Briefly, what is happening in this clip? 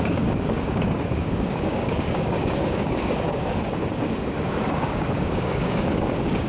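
Freight cars loaded with steel rolling past close by: a steady rumble of steel wheels on rail, with clickety-clack over the rail joints and occasional brief high wheel squeals.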